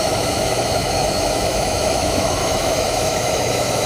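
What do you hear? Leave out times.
Coleman 238B pressurised liquid-fuel lantern burning with a steady hiss.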